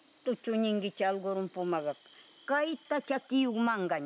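A woman speaking in Pastaza Quichua, pausing briefly midway, over a steady high-pitched drone of rainforest insects.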